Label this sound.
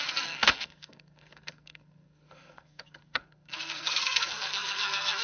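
impact driver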